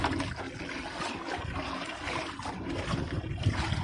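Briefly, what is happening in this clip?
Wet sinking fishing net being hauled by hand into a small boat. Water trickles and splashes off the mesh, with scattered light knocks throughout.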